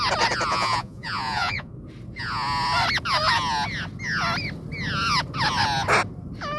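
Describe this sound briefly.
Nestling songbirds in the nest giving repeated short, rough begging calls in quick bursts.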